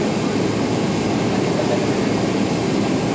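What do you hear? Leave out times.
Steady cabin noise of a Boeing 767-300ER in flight, heard from a window seat beside the wing-mounted engine: an even, low rumble of engine and rushing air.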